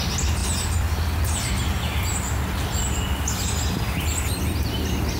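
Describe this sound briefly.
Wild birds singing and chirping.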